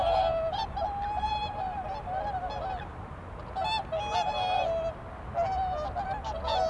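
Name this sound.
swan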